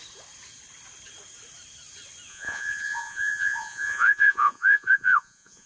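Clear whistling: a run of single-pitched, high notes that grow louder in the second half, the later ones ending in quick downward slides, with a few lower short notes between.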